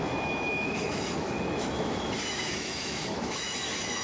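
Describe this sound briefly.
Freight cars rolling past on steel wheels: a steady rolling rumble with a high-pitched squeal from the wheels.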